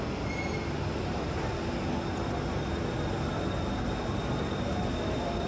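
Steady din of a crowded BTS Skytrain station: a low rumble under the noise of many people moving. A faint high whine joins a little after two seconds in.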